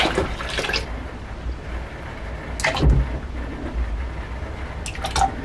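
Liquid fabric softener pouring from a bottle and splashing into the water in a washing machine's tub, then a soft knock about two and a half seconds in and a few light clicks near the end.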